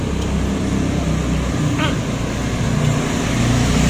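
Motor vehicle engines on the street give a low, steady hum, with a single short click about two seconds in.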